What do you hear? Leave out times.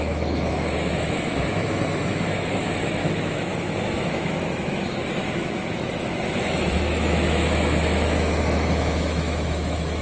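Handheld gas blowtorch burning with a steady rushing noise as it singes the hide of a hanging carcass.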